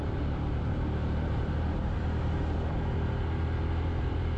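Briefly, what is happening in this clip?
A vehicle engine running steadily under load with road noise as it drives a rough gravel road.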